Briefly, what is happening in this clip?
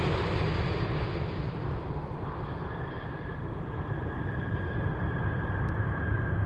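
Boeing 737 jet engines passing close on landing.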